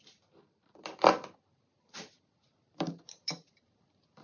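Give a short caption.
Small steel parts of an MP5 trigger housing being handled and fitted together by hand: a steady run of clicks, taps and light metal scrapes.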